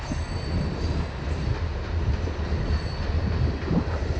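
Freight train of container wagons rolling past: a steady low rumble of the wagons on the rails, with faint high squeals from the wheels now and then.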